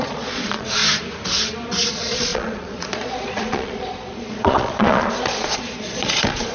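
A few soft rubbing swishes on a wooden table, then a wooden cutting board set down on the table with two sharp knocks about four and a half seconds in and two lighter knocks a moment later.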